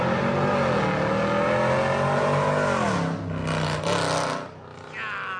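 Jeep Grand Cherokee Summit's 5.7 Hemi V8 with its catalytic converters deleted, accelerating past loudly. The exhaust note climbs for about three seconds, then drops sharply as the Jeep goes by, with a short rush of noise as it passes before fading away.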